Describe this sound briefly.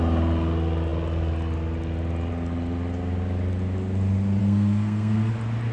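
Lancia Delta Integrale rally car's turbocharged four-cylinder engine running at low revs as it rolls past.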